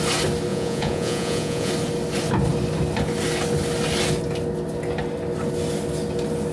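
Wooden spoon stirring and scraping a thick flour-and-milk roux in a ceramic frying pan, with a few sharp knocks of the spoon against the pan. The scraping gets quieter about four seconds in.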